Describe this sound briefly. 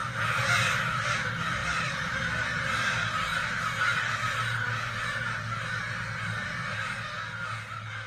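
A large flock of birds cawing in a dense, continuous chorus over a low steady hum.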